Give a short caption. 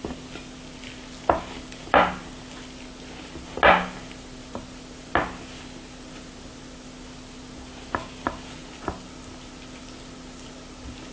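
Hands mixing flour and water into a soft dough in a glass mixing bowl: scattered sharp knocks and taps of fingers against the glass, about a dozen.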